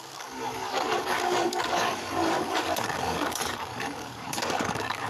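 Two Beyblade tops spinning in a plastic stadium, a steady whirring scrape of their tips on the stadium floor, with several sharp clicks as they clash, most of them in the second half.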